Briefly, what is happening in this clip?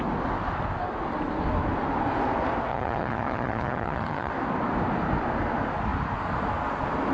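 Outdoor city ambience: road traffic going by.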